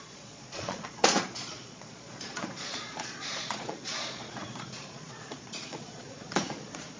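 Plastic clicks, creaks and knocks of an Epson L565 printer's opened ADF housing being handled, with a sharp knock about a second in and another near the end.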